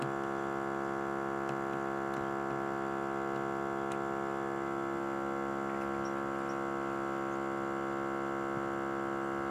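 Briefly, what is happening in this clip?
Viking portable tire inflator's small electric compressor running steadily, airing up a Jeep tire, with a steady hum that grows slightly louder as it goes.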